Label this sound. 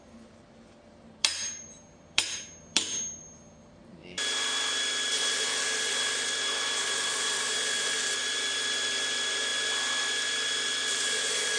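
metalworking tools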